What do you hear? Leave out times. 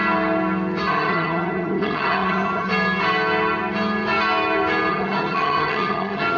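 Several church bells ringing together in a continuous peal, strokes following one another closely and overlapping, over a steady low hum from the bells.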